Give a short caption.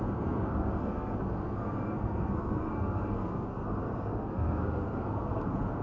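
Steady road and engine noise from a moving vehicle, heard from inside the cabin as a constant low hum with no change in pace.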